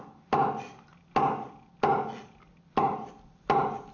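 Cleaver chopping braised beef intestine on a wooden cutting board: five sharp chops, a little under one a second, each with a brief metallic ring from the blade.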